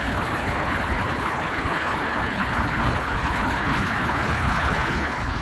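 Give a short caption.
City road traffic.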